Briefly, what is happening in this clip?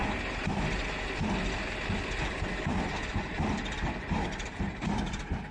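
Massey Ferguson diesel tractor engine running.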